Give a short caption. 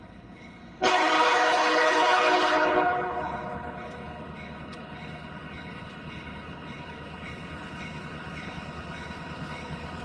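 Locomotive air horn sounding a chord of several tones in the grade-crossing pattern, long, long, short, long, as a freight train approaches. After the last blast, the locomotive passes close by with engine rumble and wheels clattering over rail joints.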